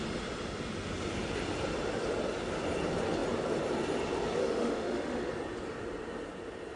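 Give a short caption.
A train running past on the tracks.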